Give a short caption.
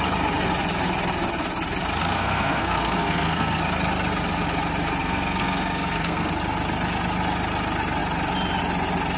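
Farmtrac 60 tractor's diesel engine running steadily.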